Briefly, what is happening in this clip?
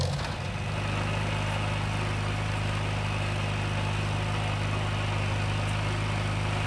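Small International Cub tractor's four-cylinder gasoline engine running steadily as the tractor drives along.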